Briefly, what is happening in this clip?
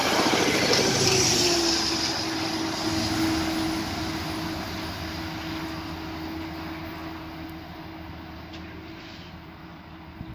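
Metro-North express of Shoreliner coaches with a GE P32AC-DM diesel locomotive trailing, passing at speed.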